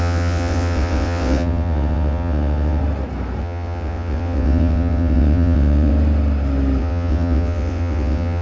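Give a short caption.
Loader engine working under load, its pitch rising and falling as the machine scoops and carries straw-pack bedding and manure.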